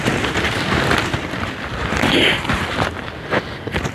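Footsteps and rustling through dry leaf litter and twigs, with many small crackling snaps. It is loudest a little past two seconds in, then eases off to a couple of last clicks near the end.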